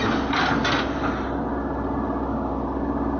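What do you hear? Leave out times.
CAT hydraulic excavator running steadily as its bucket digs into sandy soil.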